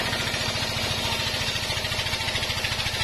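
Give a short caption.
Sawmill band saw running steadily while a squared log is fed through it, the motor noise and the blade's cutting noise going on without a break.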